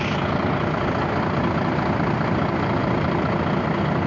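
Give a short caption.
Volvo FH16 550's 16-litre straight-six diesel idling steadily, heard close to the engine.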